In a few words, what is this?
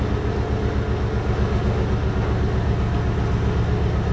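dump truck engine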